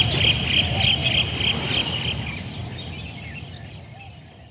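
Open-air ambience: a high chirping call repeated about three times a second over a low rumble, with a few faint chirps lower down. The chirping stops about two and a half seconds in, and the whole sound then fades out.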